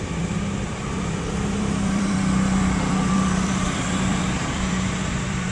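Road traffic: a steady low engine hum under a hiss, swelling a little about halfway through as a vehicle passes, then easing.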